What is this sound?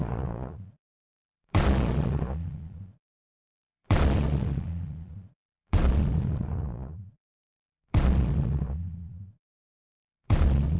Sound effects > Natural elements and explosions
custom explosion detonation impact sound heavens feel 12082025
sounds of small detonating explosion sounds can be used when big hulking giants grab a huge building ripped apart.
fate, action, grenade, bomb, boom, anime, catastrophic, cannon, military, artillery, detonate, explosive, staynight, howitzer, projectile, mine, explosion, conflict, war, shot, attack, cataclysm, detonation, bam, big